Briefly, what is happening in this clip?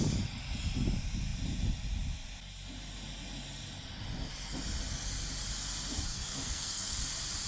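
Compressed-air paint spray gun spraying in passes.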